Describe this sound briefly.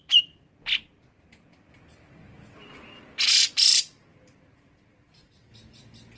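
Cucak jenggot (grey-cheeked bulbul) calling in bursts of rapid, sharp repeated notes.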